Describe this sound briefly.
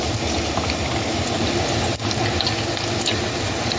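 Hot oil in an enamelled cast-iron pot sizzling as salt-cod fritter (zeppole di baccalà) batter is spooned into it.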